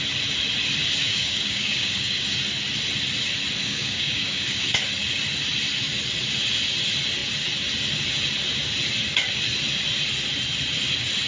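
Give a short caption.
Steady hiss of a paint spray gun coating underground pipes, with a low machine hum underneath and a few faint clicks.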